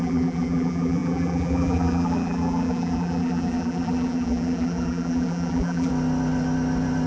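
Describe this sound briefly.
Race car engine heard from inside the cockpit while lapping an oval track.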